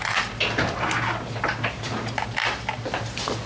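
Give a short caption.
AAA batteries being pushed into the plastic battery compartment of a Casio fx-9860GII graphing calculator: a series of scattered sharp clicks and taps as each battery is seated against its contacts.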